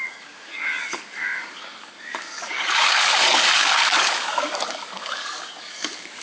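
Water splashing and churning as a fisherman standing in the water beside a wooden canoe hauls in an encircling shrimp net; the splashing swells to a loud surge about three and a half seconds in and then fades.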